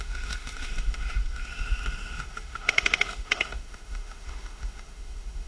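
Airsoft rifle fire: a short rapid burst of clicking shots about two and a half seconds in, with other quick runs of clicks around it. A low rumble of wind and handling noise on the camera sits underneath.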